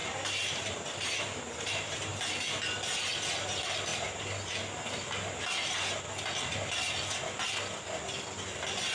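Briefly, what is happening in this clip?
A spoon stirring sugar and water in a metal pot for sugar syrup, making irregular scraping clicks against the pot.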